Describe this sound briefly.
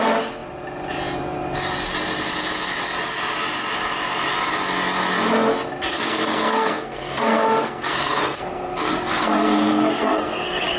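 Thin parting tool cutting into a spinning wooden spindle on a lathe, widening the kerf of a part-off cut: a scraping hiss that stops and starts several times as the tool is pushed in and eased back, over a steady hum.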